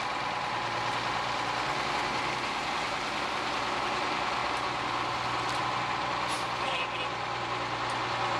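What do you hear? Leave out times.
Diesel engine of a 1983 Peterbilt 348 heavy truck running steadily as the truck moves slowly.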